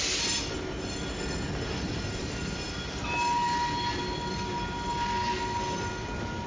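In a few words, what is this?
train horn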